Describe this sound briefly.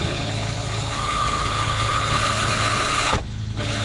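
Hitachi cordless drill driving a Phillips screw into a doorbell mounting bracket.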